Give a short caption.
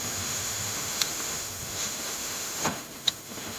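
Close-up eating sounds of a person chewing rice and grilled pork, with a few sharp mouth clicks and smacks over a steady high-pitched hiss.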